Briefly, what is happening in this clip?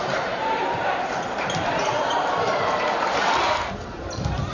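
Basketball dribbled and bouncing on a hardwood gym floor during a game, with voices from the players and crowd calling out over the hall's din.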